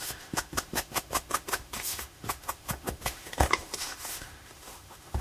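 Foam ink blending tool dabbed and swiped quickly along the edges of a paper envelope: a faint run of short scuffing strokes, about four or five a second, with one louder knock about three and a half seconds in and fewer strokes after it.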